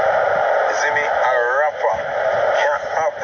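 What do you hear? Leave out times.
A man talking without pause, his voice thin and tinny, with almost no low end.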